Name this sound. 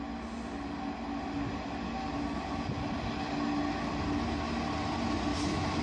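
freight train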